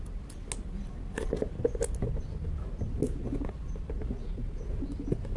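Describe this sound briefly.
Fingernails scratching and picking at the edge of a small box's tightly sealed packaging: irregular small clicks and scrapes.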